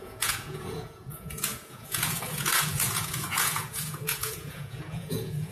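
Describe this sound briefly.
Hands rubbing a seasoned salt and garlic mix into slabs of pork fat (salo) and handling them in a plastic food container: irregular soft rubbing with scattered clicks and taps against the plastic.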